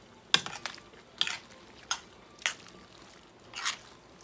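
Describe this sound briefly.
A spoon stirring and scraping a thick mixture in a large stainless-steel skillet, knocking against the pan in many sharp, irregular clacks.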